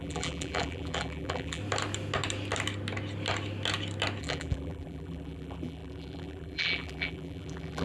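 Metal teaspoon clinking against a glass bowl about three times a second while stirring yeast and sugar into warm water to dissolve it. The clinking stops about four and a half seconds in, and a single louder, ringing clink follows about six and a half seconds in.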